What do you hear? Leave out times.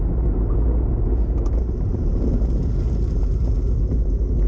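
Steady low rumble of wind buffeting the microphone on a fast bicycle ride, with road and tyre noise underneath.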